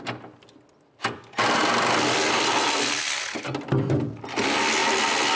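Cordless power tool spinning bolts out, running in two steady bursts of about two seconds each with a short pause between.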